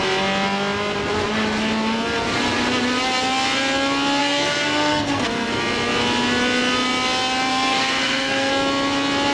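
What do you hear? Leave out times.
Honda CRX race car's four-cylinder engine at high revs.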